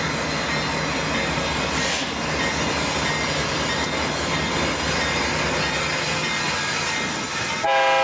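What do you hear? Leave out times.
Diesel locomotives led by a GE Dash 9-44CW pass at close range.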